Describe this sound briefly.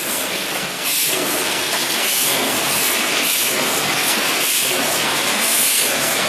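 Heidelberg SBG 56 x 77 cylinder letterpress running.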